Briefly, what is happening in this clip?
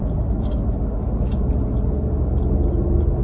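A person biting into and chewing a burrito, with scattered short wet clicks and crackles of chewing, over a steady low rumble of the car.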